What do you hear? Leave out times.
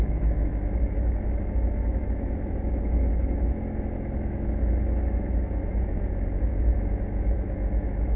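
Car engine and road noise while driving along a town street.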